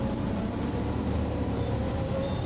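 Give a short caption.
Cabin sound of a Volvo B7LA articulated bus running: a steady drone from its diesel engine and drivetrain, the pitch drifting slightly, with a faint high whine that comes and goes.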